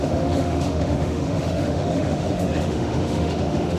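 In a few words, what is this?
glass furnace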